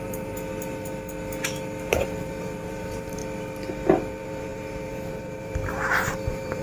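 Small DC cooling fan running off a salvaged computer power supply: a faint, steady hum made of several steady tones. A few faint ticks and a brief hiss break in about two-thirds of the way through.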